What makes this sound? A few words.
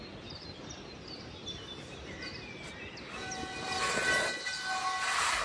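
scaffold pole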